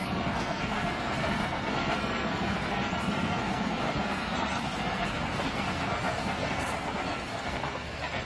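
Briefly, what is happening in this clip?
Passenger coaches of an express train rolling past, wheels clattering over the rail joints.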